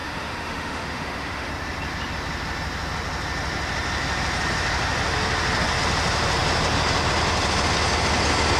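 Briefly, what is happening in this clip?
BR Class 58 diesel locomotive with its 12-cylinder Ruston engine hauling a train of coal hopper wagons, its engine drone growing louder as it approaches and passes.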